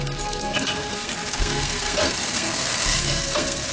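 Meatballs sizzling in hot olive oil in a frying pan, with a few sharp clicks of metal tongs against the pan as the meatballs are lifted out for the sauce.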